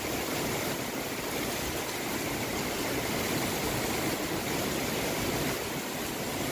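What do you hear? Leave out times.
Heavy rain pouring down in strong gusting wind, a loud steady rush, with the wind buffeting the microphone.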